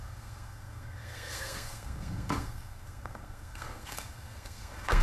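Sealed cardboard trading-card boxes being handled and shifted on a table: soft rustling, a light knock about two and a half seconds in, and a louder thump near the end.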